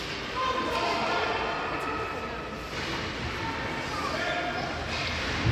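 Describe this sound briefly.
Ice hockey play in a reverberant rink: several sharp knocks and thuds from puck, sticks and boards, with voices calling out over the game.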